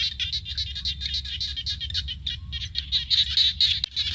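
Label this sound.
animal chorus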